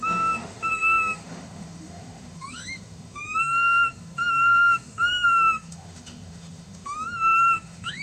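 A baby macaque giving a series of high, whistle-like coo calls, about eight short held notes, most level or dipping slightly at the end, with two quick rising squeaks among them.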